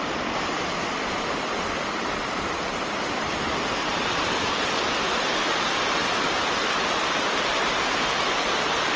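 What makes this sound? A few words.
weir water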